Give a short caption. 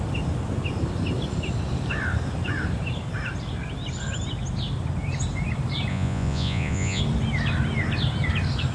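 Summer forest ambience: several small birds chirping and singing in quick runs of short repeated notes, over a steady low background rumble.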